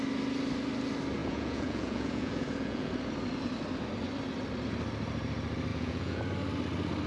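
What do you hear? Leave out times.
Yamaha Ténéré 700's parallel-twin engine running as the motorcycle rides through city traffic, its pitch rising and falling with the throttle, over steady wind and road noise. A short wavering tone cuts in briefly late on.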